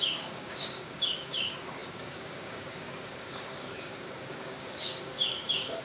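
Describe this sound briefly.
Black drongo calling in repeated phrases: a fast, high trill of ticking notes, sharp clicks, and a few short, lower paired notes.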